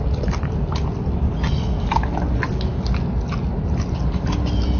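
A dog chewing and biting into pieces of raw meat: irregular smacking clicks of its jaws.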